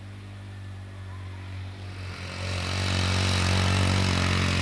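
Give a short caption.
ATV (quad bike) towing a small two-wheeled trailer driving past.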